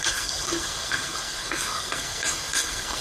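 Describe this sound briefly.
Maida-dough shawarma cups deep-frying in hot oil: a steady sizzle with irregular pops and crackles. They are being refried briefly so their insides cook through.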